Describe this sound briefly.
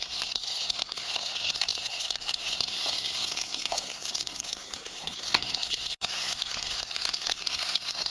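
Whole gilthead sea bream frying in a nonstick pan.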